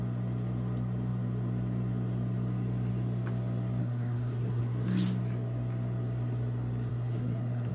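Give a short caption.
Steady low electric hum.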